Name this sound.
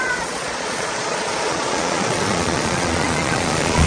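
ocean waves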